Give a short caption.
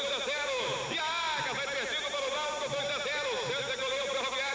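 A man's rapid football play-by-play commentary, running without pause.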